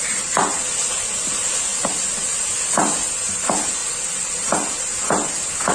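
A serrated kitchen knife chops tomato on a plastic cutting board: about seven sharp knocks of the blade hitting the board, irregularly spaced, over a faint steady hiss.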